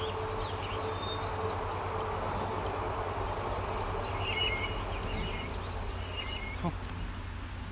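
Small birds chirping faintly and repeatedly over a steady low outdoor rumble; about six and a half seconds in, a brief sound sliding down in pitch.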